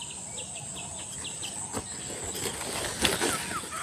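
A landed snakehead fish flopping and thrashing on grass and soil, giving a few sharp rustling knocks about two and three seconds in. A bird chirps a quick run of short high notes in the first second, over a steady high hiss.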